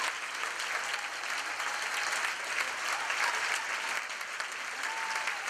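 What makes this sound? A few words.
audience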